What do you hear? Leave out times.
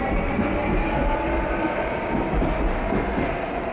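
Metrorail X'Trapolis Mega electric train pulling out of a station: its traction motors whine, rising steadily in pitch as it speeds up, while the wheels clack over the rail joints.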